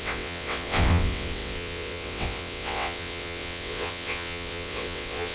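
Chopped onions sizzling in olive oil in a pot while a spatula stirs them, scraping and knocking against the pot several times. There is a loud thump about half a second in.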